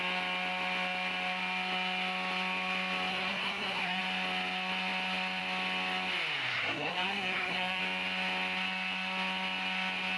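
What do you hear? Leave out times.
Maruyama 23 cc two-stroke brush cutter engine test-run.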